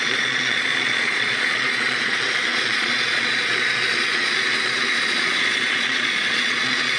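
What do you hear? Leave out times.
Handheld electric rotary polisher running steadily at speed, its foam pad buffing compound over a painted aircraft rudder to remove orange peel.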